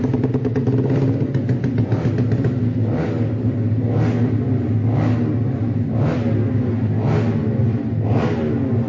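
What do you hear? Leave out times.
Racing motorcycle engine revved again and again through an aftermarket racing exhaust.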